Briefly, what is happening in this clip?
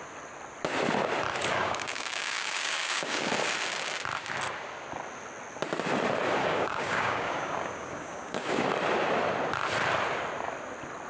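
Magnus 'Stay in Your Lane' 54-shot consumer fireworks cake firing in sequence.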